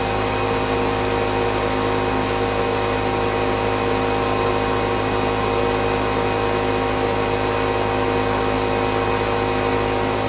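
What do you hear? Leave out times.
Air compressor running steadily, cutting in suddenly, with a constant mechanical hum.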